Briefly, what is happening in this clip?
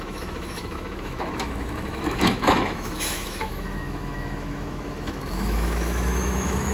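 Automated side-loader recycling truck at work: a bang as the arm handles a cart.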